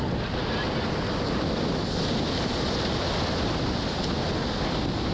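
Wind buffeting the microphone over breaking surf: a steady, loud rush with no letup.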